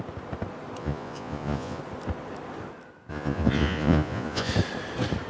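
Lecture-hall room noise with scattered small clicks and knocks as the presenter handles things at the lectern. A little past halfway the background drops out briefly, then returns slightly louder.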